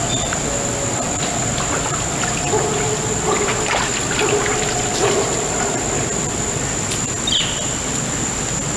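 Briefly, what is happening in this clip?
Crickets trilling steadily in one high, even tone, with a few faint crackles and snaps of dry leaves scattered through it, footsteps of a deer approaching through the leaf litter.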